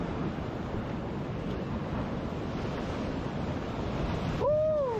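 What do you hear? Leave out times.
Rushing whitewater of a river rapid churning around an inflatable raft as it is paddled through, with wind buffeting the microphone.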